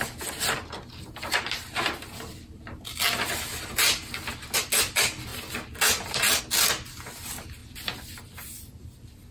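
Hands handling craft materials at a table: a scattered series of light clicks, taps and scrapes that thins out over the last few seconds.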